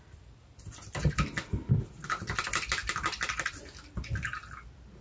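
A paintbrush being rinsed in a small plastic tub of water: a quick, irregular run of light clicks and rattles as the brush knocks against the tub for about four seconds, then one last click near the end.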